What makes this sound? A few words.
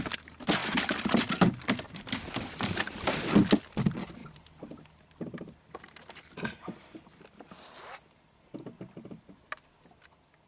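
fish splashing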